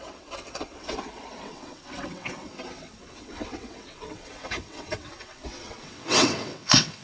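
Mostly quiet room with faint, scattered small knocks and clicks from handling a hand brace and auger bit. Near the end comes a short breathy rush, then one sharp click.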